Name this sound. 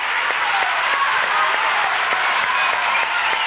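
applause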